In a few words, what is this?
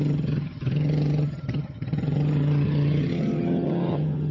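motorcycle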